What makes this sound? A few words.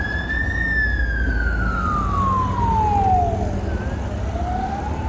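siren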